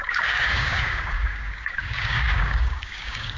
Saugatauk Dunes State Park, Holland, Michigan, USA - Saugatuck Dunes State Park
Hydrophone recording within waves breaking on beach.